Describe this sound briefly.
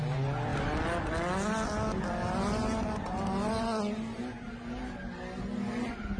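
Drift cars' engines revving hard, pitch climbing and dropping over and over as the cars slide, with tyres squealing, heard from inside a following car.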